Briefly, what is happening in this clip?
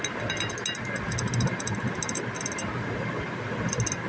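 Two cockatiels pecking and nibbling at tomato wedges on a plate.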